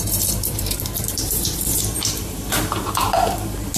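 Mustard seeds spluttering in hot groundnut oil in a kadai during tempering: a fast, irregular crackle of sharp little pops.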